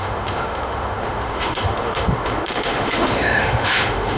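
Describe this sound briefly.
Light metallic clinks, taps and knocks as the cylinder head is worked loose and lifted off a 2001 Kawasaki KLR 650's cylinder.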